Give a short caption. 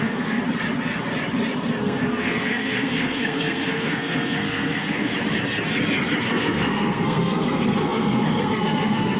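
Helicopter engine running steadily, with whining tones that slowly rise in pitch, during an air-conditioning gas charge.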